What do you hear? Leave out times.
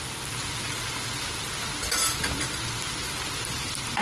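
Pineapple and tomato chunks sizzling in a nonstick frying pan while a metal ladle stirs them, knocking and scraping against the pan in sharp, irregular clicks.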